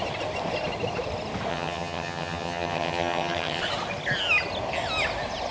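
Water sloshing and splashing as elephants bathe in a waterhole dam, with a few short whistled bird calls about three and a half to five and a half seconds in.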